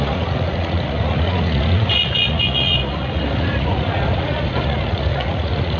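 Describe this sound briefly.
Diesel engines of abra water taxis running, a steady low drone.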